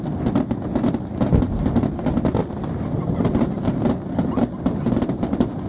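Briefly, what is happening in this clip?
Fireworks display: a continuous run of aerial shell bursts and crackling reports.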